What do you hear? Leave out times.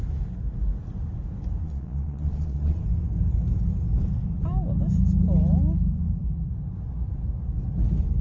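Steady low rumble of road and engine noise heard inside a moving car's cabin.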